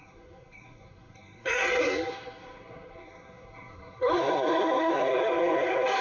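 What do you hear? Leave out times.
Nathan Airchime K5H five-chime locomotive air horn, all its bells sand cast, sounding a chord in separate blasts: a long one, a short one and a longer one.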